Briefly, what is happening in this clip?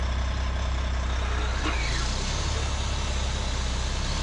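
Heavy dump truck's diesel engine running steadily as the truck and pup trailer maneuver, with short air-brake hisses now and then.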